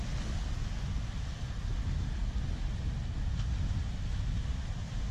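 Sea waves breaking and washing over shoreline rocks, a steady loud rush, with wind buffeting the microphone as a heavy low rumble.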